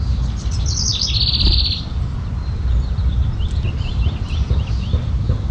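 Small songbirds chirping: a loud, rapid run of high notes about a second in, then a string of short, falling chirps a little later.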